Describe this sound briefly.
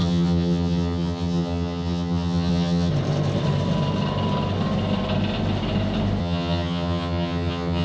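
Steady electrical hum of running machinery: a low drone with a buzzing overtone.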